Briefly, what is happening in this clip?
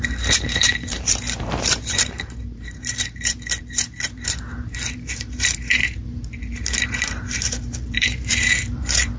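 Wooden toothpicks clicking and rattling inside a clear container, in bursts of sharp clicks with short pauses between.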